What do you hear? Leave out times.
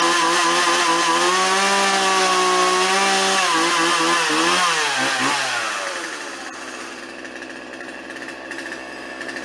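Craftsman 2.2-cubic-inch two-stroke chainsaw running after being started, its revs rising and falling several times.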